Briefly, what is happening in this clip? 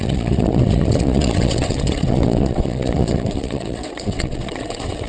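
Mountain bike rattling and crunching over a loose volcanic gravel trail, picked up by the rider's action camera along with heavy wind buffeting on its microphone.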